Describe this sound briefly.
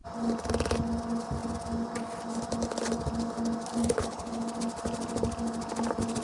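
Stiff bristle paintbrush scrubbing acrylic paint into the fabric of a bag, a continuous run of quick, dry scratching strokes, with a couple of louder knocks from handling the bag.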